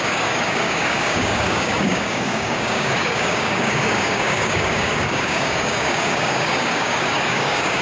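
Floodwater rushing into and across a flooded room: a loud, steady rushing noise with no letup.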